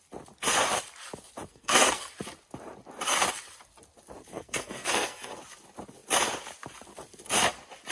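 Plastic snow shovel scraping along and scooping melting, packed snow in repeated strokes, roughly one every second or so.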